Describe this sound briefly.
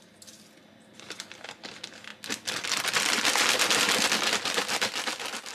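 Zip-top plastic bag of cut cabbage being shaken.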